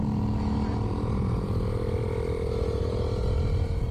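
Car engines idling, a steady low rumble with a held hum that shifts to a higher pitch about one and a half seconds in.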